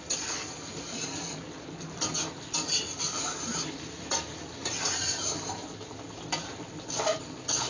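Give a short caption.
A metal spatula scraping and clinking against a steel karahi at an irregular pace as frying vegetables are stirred, with a faint sizzle from the pan.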